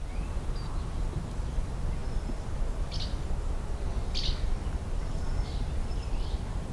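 Outdoor ambience: small birds chirping now and then, with two sharper chirps about three and four and a half seconds in, over a steady low rumble.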